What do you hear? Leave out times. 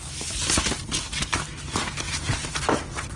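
Paper poster and printed card rustling and crinkling as they are handled and folded, with several sharp clicks and taps.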